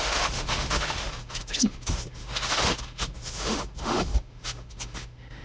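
Plastic air-cushion packaging and cardboard crinkling and rustling as a guitar hard case is pulled out of its shipping box, in an irregular run of scrapes and crackles that dies down near the end.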